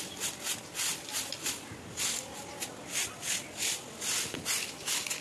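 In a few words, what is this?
broom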